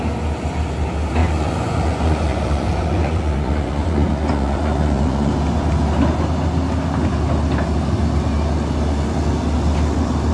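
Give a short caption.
Caterpillar E200B hydraulic excavators' diesel engines running steadily while digging, with a strong low drone. Now and then a sharp metallic clank cuts through.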